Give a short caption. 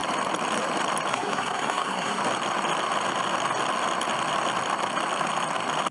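Electric ducted fan of an E-flite F-15 64mm jet running steadily, heard close up from a camera on the airframe, mixed with its small wheels rolling over rough asphalt.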